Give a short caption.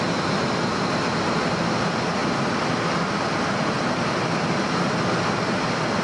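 Steady rushing noise on an airliner flight deck in cruise, the airflow and air-conditioning noise of the cockpit, with a faint steady high whine.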